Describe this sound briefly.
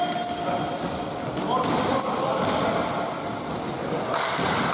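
Basketball game sounds in a gym: the ball bouncing on the hardwood floor, players' shouts and short high sneaker squeaks, all echoing in the large hall.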